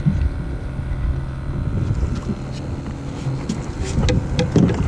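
Boat engine running steadily, with wind buffeting the microphone. Scattered sharp clicks come in over the second half.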